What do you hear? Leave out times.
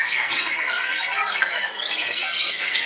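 White-rumped shamas (murai batu) singing in competition: a loud, dense chorus of overlapping whistles, trills and runs of rapid repeated notes.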